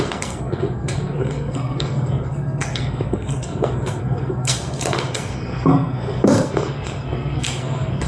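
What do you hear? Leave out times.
Close-up eating sounds: chewing and mouth clicks with fingers working rice and curry on a plate, as irregular short clicks and crunches.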